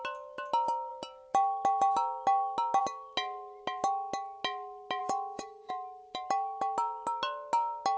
hoscheid, sound object, lithophon
Aside of the walkway nearby a small stream on the Hoscheid Klangwanderweg - sentier sonore, is this sound object by Michael Bradke entitled Lithophon.
Its a group of stone plates framed in a steel construction, that can be played with rubber ball sticks.
Recording no. 1
more informations about the Hoscheid Klangwanderweg can be found here:
Hoscheid, Klangobjekt, Lithophon
Abseits vom Weg neben einem kleinen Fluss auf dem Klangwanderweg von Hoscheid steht dieses Klangobjekt von Michael Bradke mit dem Titel Lithophon. Es ist eine Gruppe von Steinplatten, umrahmt von einer Stahlkonstruktion, die mit Gummistöcken gespielt werden. Aufnahme Nr. 1.
Mehr Informationen über den Klangwanderweg von Hoscheid finden Sie unter:
Hoscheid, élément sonore, lithophone
Un peu en retrait du chemin, à proximité d’un petit ruisseau sur le Sentier Sonore de Hoscheid, se trouve un objet acoustique de Michael Bradke intitulé le Lithophone.